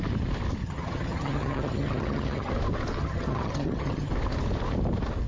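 Downhill mountain bike riding fast over rough ground: wind rushing over the microphone with the bike rattling and clattering throughout.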